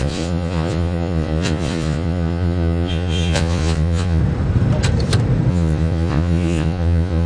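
Steady rumble of street traffic, with irregular sharp clicks and knocks from a cast-iron lever-press potato chip cutter being worked by hand as potatoes are pushed through its blade grid.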